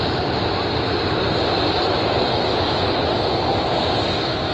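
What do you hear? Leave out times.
Jet engines of a Boeing 767 airliner on final approach to landing, a steady jet noise with a high whine.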